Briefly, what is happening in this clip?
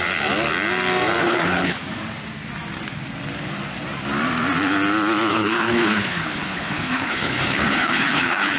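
Motocross bikes racing past, their engines revving hard with the pitch climbing and dropping again and again, in several loud surges as riders go by.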